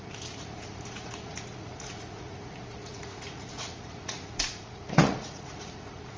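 Hands unpacking plastic toy discs: light rustling and small plastic clicks, with two sharper knocks between about four and a half and five seconds in, the second the louder, over a steady low hum.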